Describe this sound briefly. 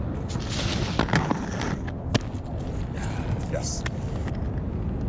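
Roces Majestic 12 aggressive inline skates on concrete.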